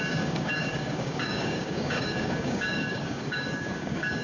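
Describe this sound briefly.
GO Transit bilevel passenger coaches rolling past on curving track: a steady rumble of steel wheels on the rails.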